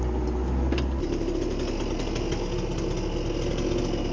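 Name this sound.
chainsaw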